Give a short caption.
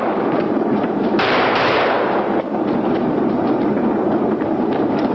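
Pistol firing blanks, about four shots.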